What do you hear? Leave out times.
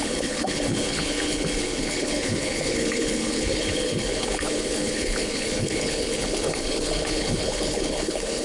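Underwater sound picked up by an action camera in a waterproof housing.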